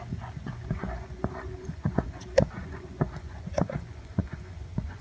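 Hoofbeats of a ridden horse loping on arena sand: a run of uneven thuds and knocks, loudest a little past halfway.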